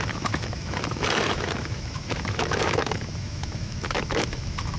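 Woven plastic shopping bag rustling and crinkling in several irregular bursts as a carp is handled into it, the loudest burst near the end.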